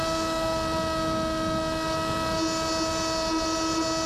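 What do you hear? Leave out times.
An FPV flying wing's electric motor and propeller running with a steady, high-pitched whine, heard from on board, over a low rushing noise.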